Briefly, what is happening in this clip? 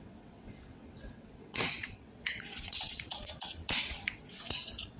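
Irregular sharp clicks and snaps from desoldering work on a circuit board with a soldering iron and a spring-loaded solder sucker, about a dozen of them.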